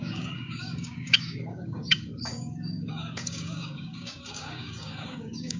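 Caged Java sparrows chirping: a few short, sharp chip notes, the two loudest about one and one and a half seconds in, over a low steady background murmur.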